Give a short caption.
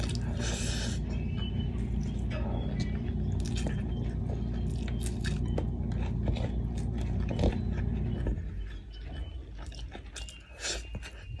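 Close-up chewing and mouth sounds of a person eating camel-meat biryani by hand, with scattered short clicks and wet smacks.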